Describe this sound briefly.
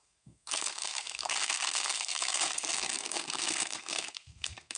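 Clear plastic bags of small Playmobil parts being handled.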